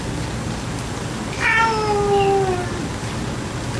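A single drawn-out, meow-like call about a second long, starting high and gliding down in pitch, over faint room noise.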